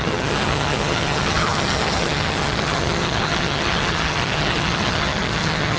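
SBB RABe 511 double-deck electric multiple unit rolling into the station, heard as a steady rushing noise whose low rumble builds near the end as the train draws close.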